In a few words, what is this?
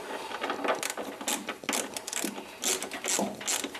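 ratchet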